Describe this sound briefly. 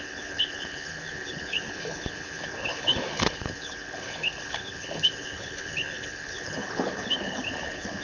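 Night chorus of small calling creatures.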